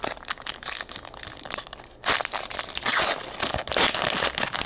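Foil wrapper of a Panini Elite football card pack being torn open and crumpled by hand: a run of crinkling and tearing, with the loudest rips about two, three and four seconds in.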